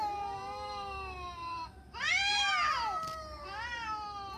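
Two domestic cats yowling at each other in a face-off, the drawn-out threat calls of a cat standoff. There are long, wavering calls, with the loudest rising and falling about two seconds in, and calls overlapping after it.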